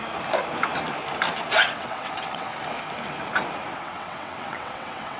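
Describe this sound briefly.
New Holland E215 crawler excavator driving off a lowbed trailer: its engine runs steadily under several sharp metallic clanks from the steel tracks.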